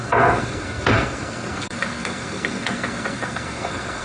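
Two sharp clattering knocks of kitchenware about a second apart, the first with a short ring. Then a few faint ticks over a steady low hiss from a pot of potatoes simmering on a gas stove.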